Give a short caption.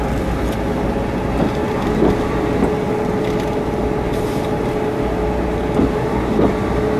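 Steady harbour ambience: a low rumble with a constant hum, and a few short sounds rising above it now and then.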